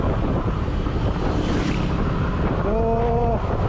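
Wind buffeting the microphone of a scooter riding at road speed, a steady rushing noise that buries the engine. About three seconds in comes a short held tone, under a second long.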